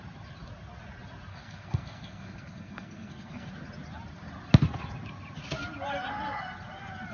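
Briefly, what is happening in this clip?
A soccer ball being kicked in a shot-stopping drill.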